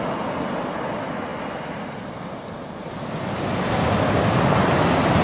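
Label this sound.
ocean waves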